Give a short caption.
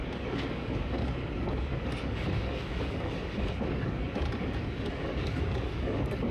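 Diesel railcar running on the JR Tsuyama Line, heard from inside the carriage: a steady rumble of engine and wheels on the rails, with scattered clicks from the track.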